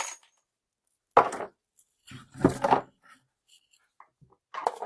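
Brass .45 Colt cases finish clattering into the plastic bowl of a vibratory case tumbler, dying away about half a second in. Then come a few separate knocks and rattles of the plastic lid being handled and fitted, the loudest a sharp knock about one and a half seconds in.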